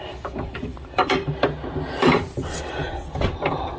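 Scattered mechanical clicks and knocks from a stack paper cutter as it is set up for a cut, the loudest knock a little over two seconds in.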